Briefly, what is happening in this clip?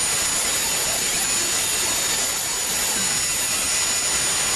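Table saw running steadily with a high whine as jarrah and karri hardwood boards are ripped into strips.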